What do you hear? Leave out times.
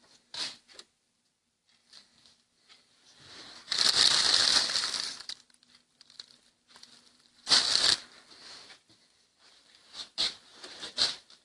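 Scattered handling noises: clicks, knocks and rustling scrapes.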